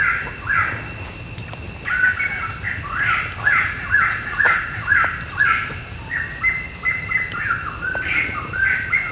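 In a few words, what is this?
bird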